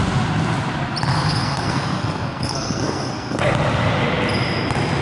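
Basketballs bouncing on a gym court in a large, echoing sports hall: a sharp thud about every second. Several short high squeaks run in between the thuds.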